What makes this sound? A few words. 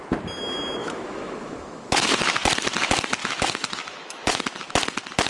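handgun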